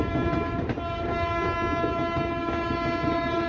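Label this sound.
train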